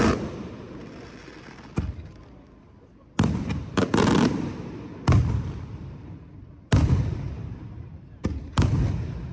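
Aerial firework shells bursting overhead: about eight sharp bangs, irregularly spaced a second or two apart, with a close pair about three and a half seconds in and another near the end, each followed by a rolling echo that fades away.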